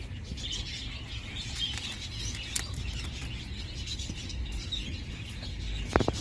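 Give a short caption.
Small birds chirping in the background, with light rustling and clicking from rabbits moving and chewing leaves in straw.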